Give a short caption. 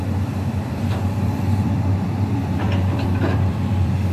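Komatsu PC200 hydraulic excavator's diesel engine running steadily under load while digging, a strong low hum, with a few short knocks and clanks from the working machine.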